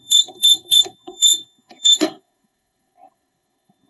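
Scantronic SC800 alarm keypad beeping once per key press: five short, high beeps at an uneven pace as the user code and the pound key are entered to reset the panel after an alarm. The keys make faint clicks, and a sharper click follows the last beep.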